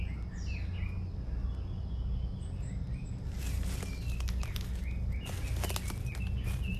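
Footsteps and rustling in dry leaf litter on a forest trail, a run of crisp crunches and rustles in the middle and later part, over a steady low rumble on the microphone. Faint short bird chirps come and go.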